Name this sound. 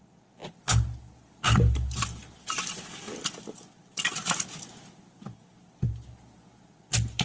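axe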